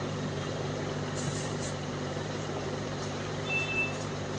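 Steady low mechanical hum, with a short high beep about four seconds in.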